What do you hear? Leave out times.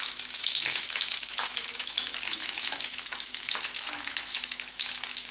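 German sausages sizzling in hot oil in a frying pan, with a few clicks as tongs turn them.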